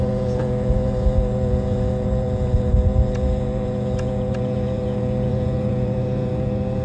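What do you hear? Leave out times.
Radio-controlled model fireboat under way: a steady humming tone with several overtones, slowly getting quieter.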